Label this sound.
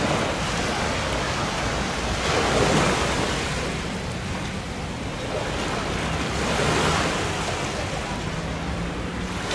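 waves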